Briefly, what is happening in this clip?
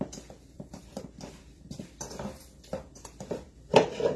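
Oiled hands working a soft dough in a bowl: irregular soft taps, slaps and squelches.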